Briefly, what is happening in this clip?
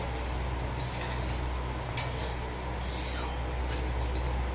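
Crab curry bubbling at a boil in an aluminium pot on a gas stove, under a steady rumble.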